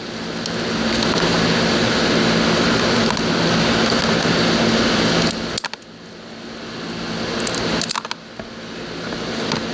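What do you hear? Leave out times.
Scissors snipping through a hermit crab's legs.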